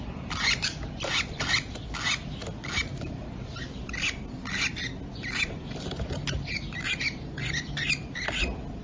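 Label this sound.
lovebird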